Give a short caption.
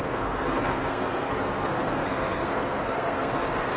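A car driving in city traffic: steady engine and tyre noise.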